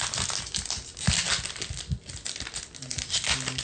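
Foil wrapper of a trading-card pack crinkling and tearing as it is pulled open by hand, in an irregular run of sharp crackles.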